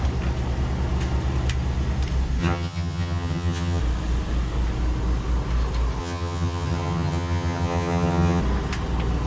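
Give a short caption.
Fishing boat's engine running steadily with a low, evenly pulsing rumble, with a few sharp knocks and clatter on deck as longline gear and halibut come aboard.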